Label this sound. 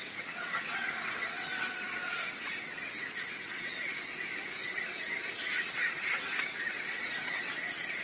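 insects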